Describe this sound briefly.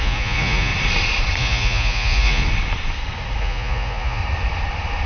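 Wind rushing over an action camera's microphone in flight under a tandem paraglider.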